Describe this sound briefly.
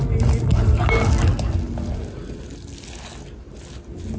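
Wooden spatula stirring rice in an enamelled cast-iron pot: soft scraping and mixing, with two sharp knocks of the spatula against the pot.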